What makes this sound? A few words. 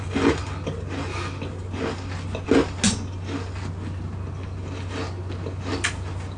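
ice chewing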